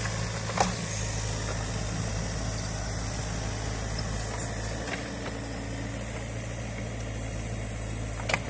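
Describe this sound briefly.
New Holland Kobelco E50.2 mini excavator's diesel engine running steadily under digging load. Sharp knocks from the bucket come a few times.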